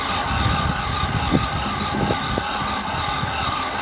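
200-watt, 24-volt friction-drive electric bicycle motor running with its roller pressed against the tyre, pushing the bike up a long hill: a steady whine over a rushing hiss.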